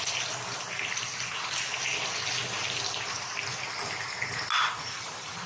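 Small wood fire crackling and hissing under a miniature clay pot of water, then a single sharp clink just under four and a half seconds in as a clay lid is set on the clay pot.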